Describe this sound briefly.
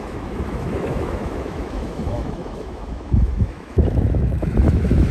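Wind buffeting the microphone over waves breaking on the shore, in uneven gusts.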